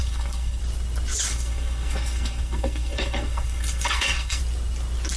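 Table eating sounds: scattered clicks and clinks of shells and dishes as seafood is picked apart by hand, the loudest click about three and a half seconds in, over a steady low hum.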